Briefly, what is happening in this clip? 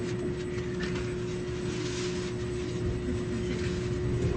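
Cabin noise inside a 683-series express train car pulling away slowly.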